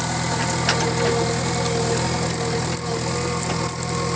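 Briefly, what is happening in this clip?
JCB 3DX Xpert backhoe loader's diesel engine running steadily, loud and unchanging in pitch.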